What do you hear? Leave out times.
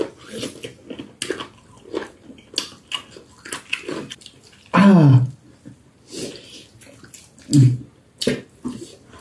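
Close-up chewing and lip-smacking of braised chicken: a steady run of short wet clicks and smacks.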